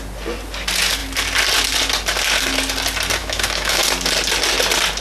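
Plastic sweets bag crinkling as it is handled in the hands, starting about a second in and going on in rapid crackles.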